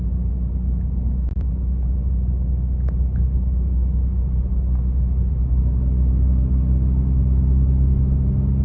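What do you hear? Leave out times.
Mitsubishi Lancer Evolution 8's turbocharged 4G63T inline-four heard from inside the cabin while driving at about 30 mph and around 2,000 rpm, with road noise. The engine note climbs slightly.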